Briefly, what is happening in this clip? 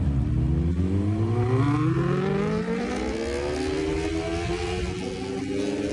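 Suzuki Bandit's inline-four engine accelerating hard.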